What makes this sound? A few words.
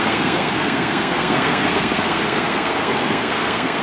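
rushing noise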